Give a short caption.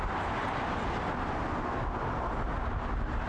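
Twin-engine Airbus widebody jetliner's engines running at high power during takeoff: a steady, loud roar with a high fan whine.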